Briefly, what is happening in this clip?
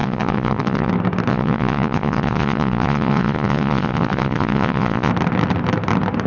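Aerial fireworks display at its finale: many shells bursting at once in a dense, continuous barrage of bangs that doesn't let up.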